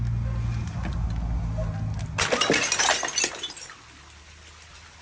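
A large liquid-filled glass bottle rolling over concrete with a low rumble, then smashing on concrete steps about two seconds in. The crash lasts about a second of shattering and clinking glass, then dies away.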